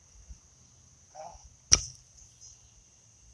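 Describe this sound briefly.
Insects trilling steadily in the background, broken by two sharp knocks.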